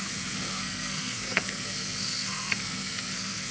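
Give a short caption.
Night chorus of frogs and insects over a steady hiss and low hum.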